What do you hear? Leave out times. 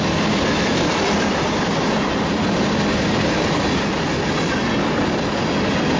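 CSX freight train's covered hopper cars rolling past close by, a loud steady rumble of wheels on rail.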